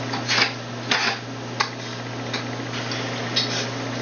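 Metal clinks and scrapes of pliers working on a small metal part, a few sharp ticks spread through, over a steady low hum.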